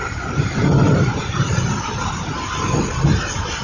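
Fountain jets splashing into a stone basin, a steady rushing of water, with low rumbles swelling about a second in and again near the three-second mark.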